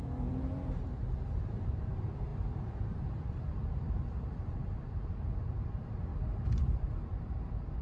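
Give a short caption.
In-cabin sound of a 2008 Acura TL's J-series V6 and tyres on the road while driving.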